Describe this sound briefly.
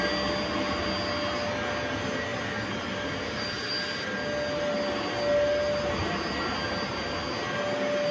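Bissell Pet Pro upright carpet cleaner running steadily while it is worked over shag carpet. Its motor gives a constant whine, and the loudness rises and falls slightly.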